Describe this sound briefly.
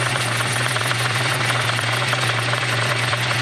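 Metal lathe running at a steady speed with a strong low hum and a noisy whir while its tool chamfers the edge of the spinning pulley blank.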